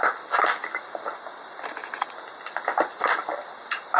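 A person drinking from a plastic bottle: scattered short clicks and gulping swallows, the sharpest at the start, then an exhaled breath near the end.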